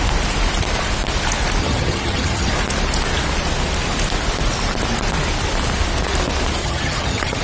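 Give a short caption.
Heavy rain falling steadily on floodwater and foliage.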